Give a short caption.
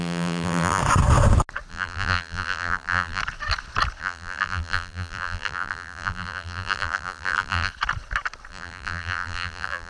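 A mountain bike rattling and clattering as it rides over a rough gravel track, with irregular clicks and knocks from stones under the tyres, heard through a handlebar-mounted camera.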